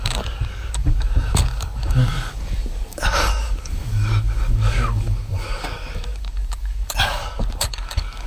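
Someone picking their way over loose stone rubble in a narrow tunnel: scraping and shifting rock, rustling, and heavy breathing, with one sharp knock about one and a half seconds in.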